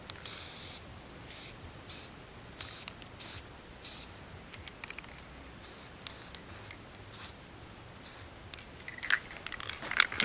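Krylon aerosol spray paint can hissing in a series of short spurts, a dozen or so, a few held for about half a second. A few light clicks and footsteps come near the end.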